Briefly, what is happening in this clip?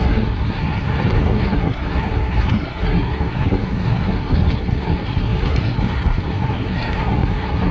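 Wind buffeting the microphone of a camera on a gravel bike moving at race pace, over the steady rolling noise of bike tyres on a gravel road.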